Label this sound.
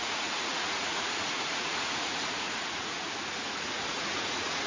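waterfall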